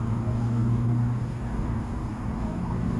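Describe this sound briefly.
Outdoor ambience dominated by a steady low engine-like hum whose pitch drifts slowly up and down, with faint insect and bird chirps above it.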